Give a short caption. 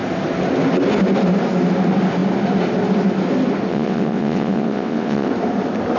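Kintetsu electric commuter train pulling away and gathering speed, heard from the front cab end.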